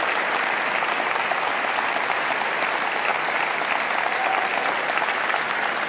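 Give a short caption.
An audience applauding steadily, a dense patter of many hands clapping.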